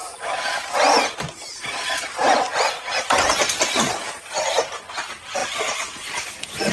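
Electric RC buggy (Tamiya Rising Fighter) being driven out of sight. Its motor whines up in repeated short bursts that swell and fade about once a second, with tyres scrabbling on dirt.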